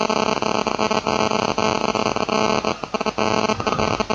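Steady electrical hum and static hiss, crossed by faint irregular clicks.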